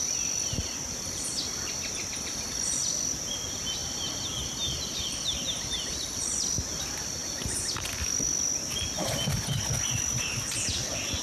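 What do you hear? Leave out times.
Insects shrilling steadily with short bird chirps scattered through.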